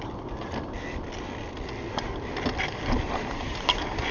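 Mountain bike rolling along a dirt singletrack: tyre noise on the trail with scattered clicks and rattles from the bike.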